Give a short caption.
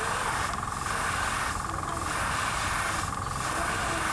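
Airbrush spraying paint onto a small wooden minnow lure.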